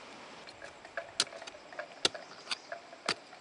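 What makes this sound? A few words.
spade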